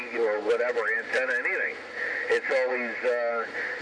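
A voice coming through a two-way radio's speaker, thin and narrow in tone with a steady hiss of static under it.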